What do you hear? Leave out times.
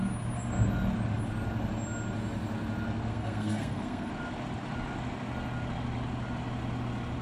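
Mack front-loader garbage truck's diesel engine running steadily while its forks lower and set down an emptied dumpster, with several sharp knocks and clanks.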